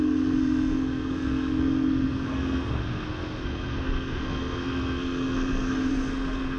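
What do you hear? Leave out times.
Motorbike engine running steadily at cruising speed, its hum holding one pitch for long stretches.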